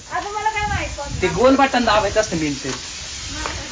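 A man's voice speaking in short phrases, over a faint steady hiss.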